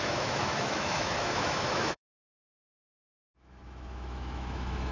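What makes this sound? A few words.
machinery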